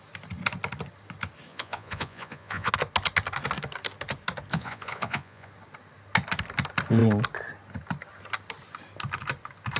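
Typing on a computer keyboard: quick, irregular runs of keystrokes, with a short lull about halfway through.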